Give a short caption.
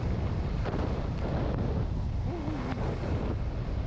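Wind buffeting the microphone of a skier on the move, a loud low rumble throughout.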